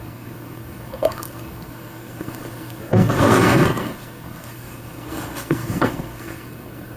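Kitchen handling noise: a sharp knock followed by about a second of scraping, then two light taps, as plastic soap pitchers and utensils are moved on the counter.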